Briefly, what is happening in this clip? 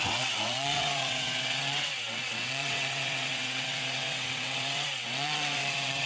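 Two-stroke chainsaw running at high revs while ripping wooden planks lengthwise along the grain.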